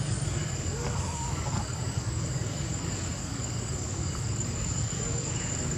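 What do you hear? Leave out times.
Steady high-pitched insect drone over a steady low rumble of outdoor background noise.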